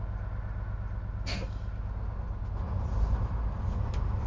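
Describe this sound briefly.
A 1948 GMC Silversides bus's Detroit Diesel 6-71 two-stroke diesel running under way, heard from the driver's seat with road noise.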